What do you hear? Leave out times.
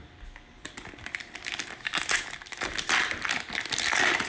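Panini Prizm basketball card pack's shiny plastic wrapper being torn open and crinkled by hand as the cards are pulled out.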